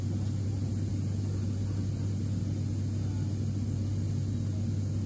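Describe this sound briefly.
Steady turboprop drone heard from a seat beside the propeller of an ATR airliner in flight: a strong deep hum from the propeller with a rushing engine and airflow noise beneath it.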